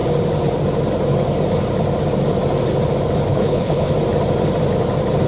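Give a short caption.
Diesel engine of a Hino Ragasa 4x4 truck idling steadily, with a constant whining tone above the low engine note.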